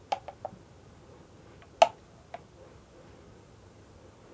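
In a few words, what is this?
milk pitcher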